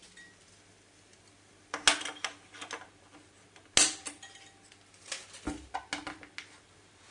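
Sharp clicks and knocks of small hard plastic parts being handled and pressed into place, in short clusters with one sharper knock about halfway through.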